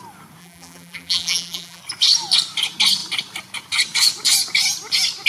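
A macaque screeching in a fast run of harsh, high cries, about four a second, starting just over a second in.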